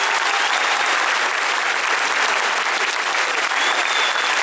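A large crowd applauding steadily, with sustained clapping and no pause.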